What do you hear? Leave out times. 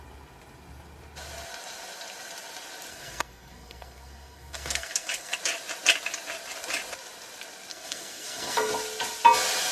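Cooking in a stainless-steel saucepan on the stove: olive oil and garlic sizzling.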